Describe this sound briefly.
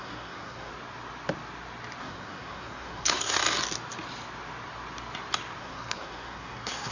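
Loose plastic Lego pieces clicking and clattering against each other and the wooden table as a hand rummages through the pile.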